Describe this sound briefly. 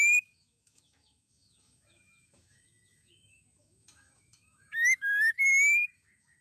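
Female white-rumped shama calling.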